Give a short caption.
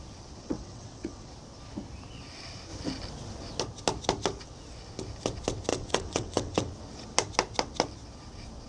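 Mallet tapping the seized stud on the change-gear bracket (banjo) of an old South Bend lathe to drive it out.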